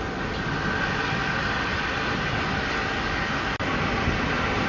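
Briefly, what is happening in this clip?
Steady outdoor background hum, like distant traffic, with a few short high bird chirps.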